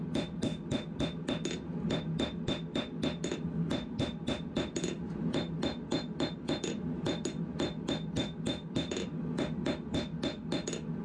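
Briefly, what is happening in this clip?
Hand hammer striking a red-hot steel reinforcement bar on an anvil.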